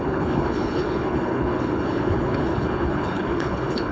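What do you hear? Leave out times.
Hands working a wet multani mitti (Fuller's earth) paste in a plastic bowl.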